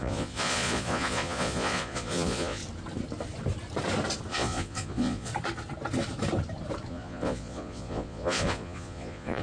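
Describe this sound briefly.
Dry straw rustling and crackling in handfuls, with scattered light knocks of sticks, as kindling is handled at a fire pit.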